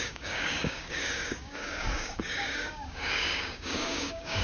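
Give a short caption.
A person breathing hard and fast close to the microphone, in quick, even breaths, winded from a steep climb. A few light knocks come in between.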